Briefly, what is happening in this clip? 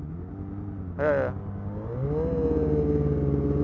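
Sport motorcycle engines idling with a fast, even pulse.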